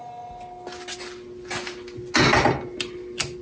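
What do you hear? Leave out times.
Ratchet-head torque wrench clicking and ratcheting as cylinder head bolts are tightened to 35 ft-lb, in scattered sharp metallic clicks, some much louder than others.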